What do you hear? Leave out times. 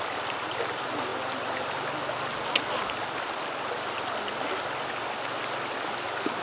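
Shallow river flowing over rocks: a steady rush of water.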